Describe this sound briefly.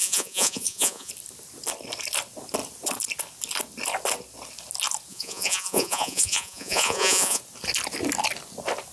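Close-miked eating of instant noodles in soup: continuous wet chewing and lip smacks.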